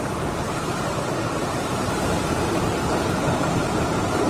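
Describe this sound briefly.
Pressure washer jet spraying water onto a motorcycle: a loud, steady hiss of spray.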